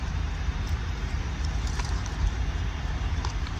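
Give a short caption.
Steady low background rumble outdoors.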